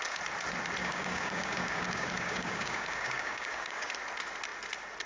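Large crowd applauding, with many hands clapping at once; the applause dies away near the end.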